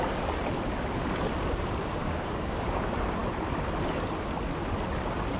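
Fast river current rushing below a dam outflow: a steady rushing of water.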